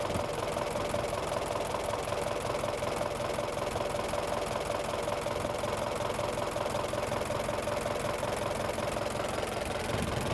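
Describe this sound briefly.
1926 Ford Model TT's four-cylinder flathead engine idling on magneto, its ignition coils clicking.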